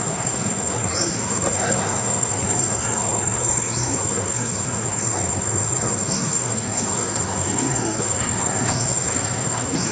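Insects keeping up a steady, high-pitched whine, with short rising chirps repeating about once a second over a low background hum.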